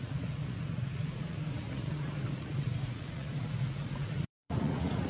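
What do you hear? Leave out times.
Steady low rumble of a running motor vehicle engine.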